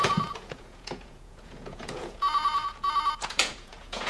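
Telephone ringing in a double-ring pattern: two short warbling bursts right at the start, and another pair about two and a half seconds in.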